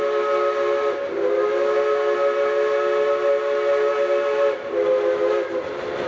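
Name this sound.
steam locomotive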